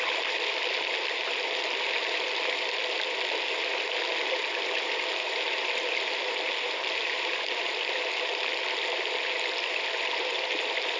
Soundscapes > Other
251006 Albi Fontaine de la passerelle - Hydrophone resting flat
Subject : Hydrophone soundscape of the fountain near the new passerelle (pedestrian bridge) Date YMD : 2025 October 06 Location : Albi 81000 Tarn Occitanie France. WIth a DIY piezoelectric hydrophone. Weather : Nice sunny day. Low to no wind. Processing : Trimmed and normalised in Audacity. Notes : Thanks to Felix Blume for his help and instructions to build the microphone, and Centre D'art le Lait for organising the workshop to build the DIY hydrophone. Note Rivers are low. Tarn probs has 1m less and Ruisseau Caussels some 30cm less.